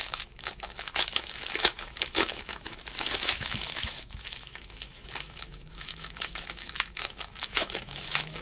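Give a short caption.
Trading card pack wrappers crinkling and tearing as packs are ripped open, with cards rustling as they are handled and stacked. The rustle comes in irregular bursts throughout.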